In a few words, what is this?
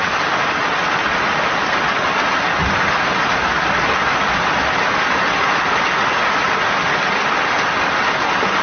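rain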